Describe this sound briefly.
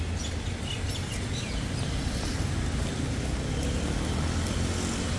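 City street ambience: a steady low rumble of passing road traffic.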